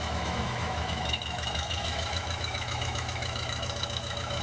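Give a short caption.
1965 Rolls-Royce's V8 idling steadily through its new hand-built dual exhaust with quiet-flow mufflers: a low, even exhaust note.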